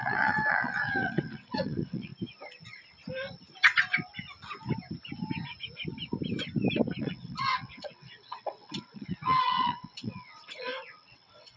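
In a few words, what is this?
rooster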